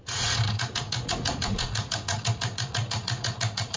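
Mettler TM15's stepper motor and mechanical drum counter readout ticking fast and evenly, about ten clicks a second, starting a moment in, as the digits roll down toward the PT100 sensor's reading; a low steady hum runs underneath.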